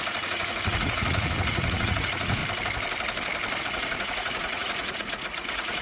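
Maxwell RC10 electric vertical windlass running, its gypsy hauling anchor chain aboard with a fast, even ticking. A deeper hum swells for a couple of seconds near the start.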